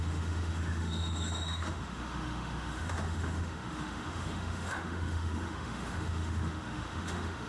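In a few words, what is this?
sweeper engine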